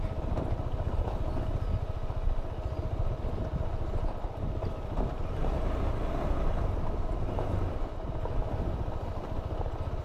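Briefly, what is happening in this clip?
Motorcycle engine running steadily under way on a rough mountain road, with heavy low rumble.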